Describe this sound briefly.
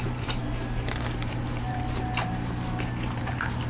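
A person biting into and chewing a Taco Bell Quesalupa, whose cheese-infused shell is doughy and gummy.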